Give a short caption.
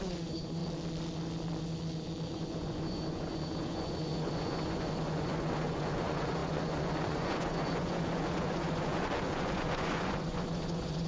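Tricopter's brushless motors (Emax XA2212 980 kV) and propellers running loud, close to the microphone.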